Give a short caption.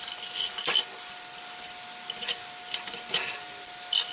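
Small metal parts and hand tools clinking and clattering on a wooden workbench as a vintage lawn edger is taken apart.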